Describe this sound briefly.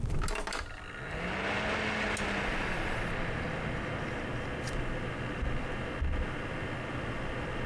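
Desktop PC powering on.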